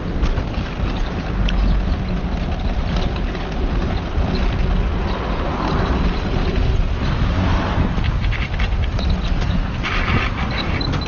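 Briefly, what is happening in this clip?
Steady low rumble of wind buffeting a moving microphone, over general city street noise.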